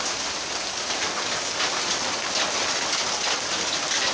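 Steady rain falling fairly heavily, with many separate drops striking close by.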